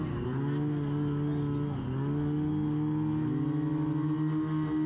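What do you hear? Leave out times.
Portable fire pump engine running at high throttle.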